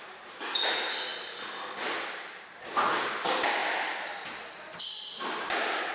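Squash rally: the ball struck by rackets and smacking the walls, about every second, each hit echoing around the enclosed court, with short high squeaks of court shoes on the wooden floor.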